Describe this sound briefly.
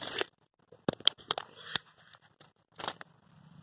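Scattered clicks, scrapes and rustles of a metal tape measure being handled against an anvil.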